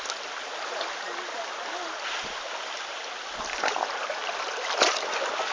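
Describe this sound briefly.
Mountain stream water rushing steadily, with a few scattered sharp knocks or splashes.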